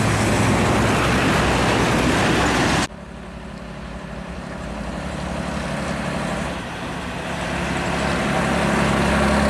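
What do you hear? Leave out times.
Old heavy diesel cargo trucks driving past close by: a steady low engine drone over tyre and road noise. The sound switches abruptly several times from one passing truck to another.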